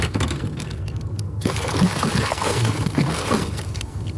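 A hooked redfish thrashing and splashing at the surface against the boat's side. The splashing comes as one burst about two seconds long, starting before the middle, with a few light splashes and drips before it.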